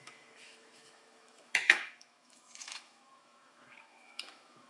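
A kitchen knife cuts around a plum on a wooden cutting board, and the plum halves are then twisted apart by hand, giving soft cutting and handling noises. One short, sharp knock about two seconds in is the loudest sound, with a fainter knock shortly after and a small click near the end.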